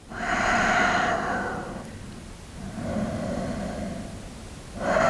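A man breathing slowly and deeply, with three long breath sounds of about two seconds each.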